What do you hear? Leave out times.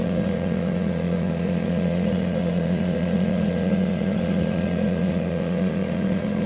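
Small 4-horsepower outboard motor running steadily at constant throttle, pushing a small boat along.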